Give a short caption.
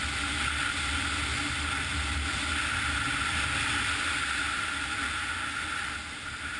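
Snowmobile riding along a groomed trail: the engine and track run steadily with a constant whine.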